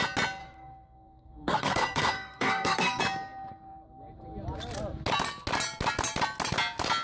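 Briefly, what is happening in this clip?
Rapid gunfire from revolvers and rifles, with steel plate targets clanging and ringing on each hit. The shots come in three fast strings with short pauses between them.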